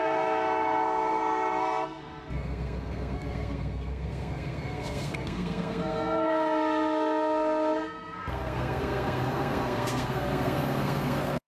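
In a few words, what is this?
train horn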